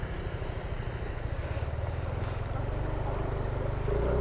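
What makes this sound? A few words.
motorcycle engine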